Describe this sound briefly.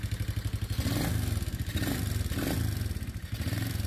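Chinese 110cc ATV's small single-cylinder four-stroke engine, rebuilt with a new piston and cylinder, running at idle.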